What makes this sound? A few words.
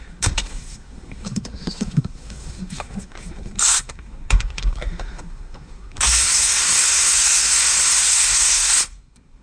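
power driver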